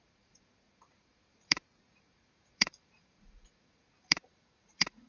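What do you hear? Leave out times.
Computer mouse clicking.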